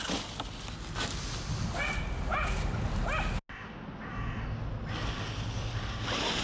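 Several short, harsh crow caws over handling knocks, then a brief dropout to silence. After it comes a steady rushing noise that grows louder partway through.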